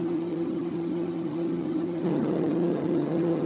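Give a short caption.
Gravity-feed paint spray gun spraying on compressed air: a loud steady hiss over a steady low hum, the high part of the hiss stopping and starting several times as the spray is shut off and resumed.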